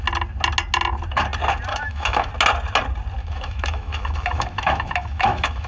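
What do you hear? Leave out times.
Irregular clicks, knocks and rattles around an overturned sprint car, over a steady low rumble.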